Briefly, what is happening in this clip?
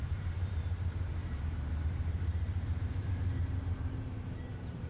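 Low, steady rumble of an approaching CSX freight train's diesel locomotives.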